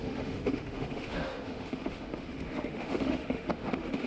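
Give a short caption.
Mountain bike ridden over a rocky, leaf-covered trail: tyres crunching through leaves and the bike rattling and clattering over rocks in quick, irregular knocks, over a steady low rumble.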